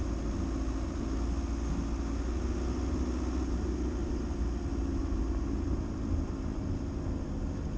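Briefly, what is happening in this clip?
Dacia Duster driving slowly off-road: a steady engine drone over a low rumble from the rough track.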